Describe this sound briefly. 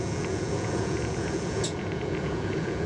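Cab interior of an X31 Øresundståg electric multiple unit running at speed.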